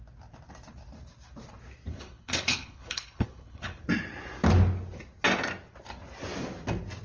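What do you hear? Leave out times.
Plastic cover plates being pressed and snapped back onto a belt grinder's inverter (variable-frequency drive) housing: a scattered series of clicks and knocks.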